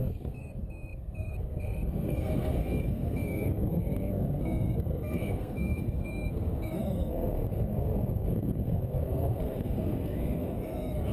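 Paragliding variometer beeping in short, high tones a few times a second, the pitch stepping up and down as the glider climbs, with a pause for a few seconds past the middle. Wind rushes heavily on the microphone underneath.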